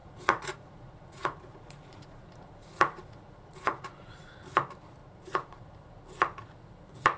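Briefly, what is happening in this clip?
Kitchen knife chopping a cucumber into chunks on a plastic cutting board.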